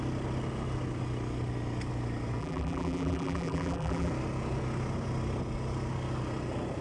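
Quad bike engine running at a steady, unchanging pitch while being ridden.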